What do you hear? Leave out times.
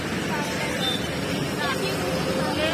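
Busy street noise: traffic running under people talking.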